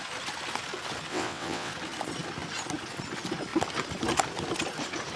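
A horse's hooves clip-clopping on a dirt lane as it pulls a cart, with irregular sharp knocks over the steady rattle of the cart's wheels rolling.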